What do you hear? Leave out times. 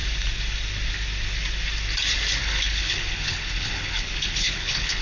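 Longline with its hooks and snoods running through a stainless-steel chute into a tub: a dense, irregular crackle of small clicks and ticks, with water dripping off the wet line.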